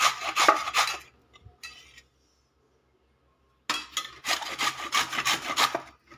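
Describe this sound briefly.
Peeled raw mango rubbed back and forth on a stainless-steel flat grater.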